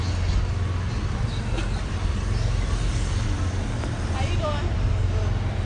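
Steady low rumble of city street traffic, with a few brief voices over it.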